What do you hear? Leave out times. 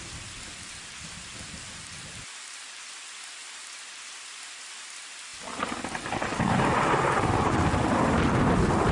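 Steady rain.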